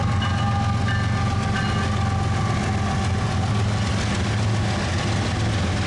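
Several Norfolk Southern diesel freight locomotives passing close by, their engines running with a deep steady drone and the rumble of the train on the rails. A few higher steady tones fade out about three and a half seconds in.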